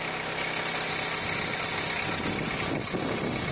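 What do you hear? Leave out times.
Van engine idling steadily, with a thin steady whine running above it.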